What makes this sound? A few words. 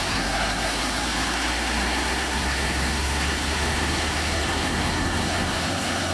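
wood chipper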